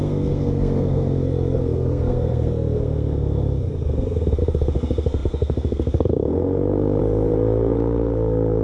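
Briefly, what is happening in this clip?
KTM Duke motorcycle engine running loud through an exhaust with the baffle removed.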